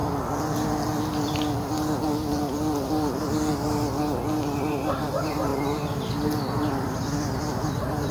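A bumblebee buzzing in flight low over grass: a steady hum that wavers slightly in pitch as it moves.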